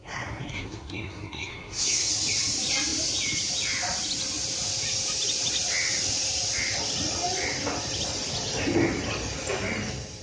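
Muscovy ducklings peeping, short high peeps one or two a second, over a steady high hiss that comes in suddenly about two seconds in.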